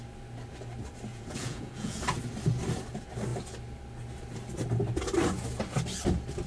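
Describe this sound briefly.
Knocks, thumps and scuffs of heavy cardboard card boxes being handled and moved, over a steady electrical hum.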